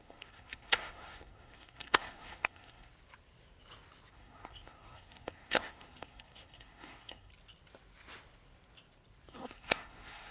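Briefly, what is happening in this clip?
Knife whittling a small wooden egg flipper.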